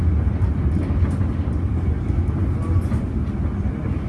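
Electric suburban train running along the track: a steady low rumble with no distinct clanks or horn.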